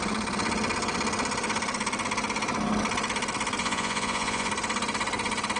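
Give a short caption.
Scroll saw running steadily under load, its reciprocating blade cutting through a board. A constant motor hum with the rapid buzz of the blade stroking up and down.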